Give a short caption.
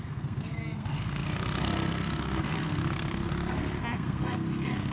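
CycleKart's small engine running steadily.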